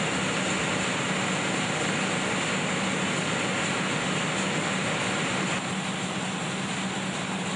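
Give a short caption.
Soap drying-plant machinery running steadily: a constant rushing noise with a steady hum underneath.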